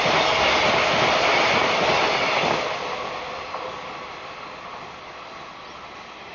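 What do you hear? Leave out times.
JR Freight EF210 electric locomotive and its long train of container flat wagons passing close by, moving from right to left.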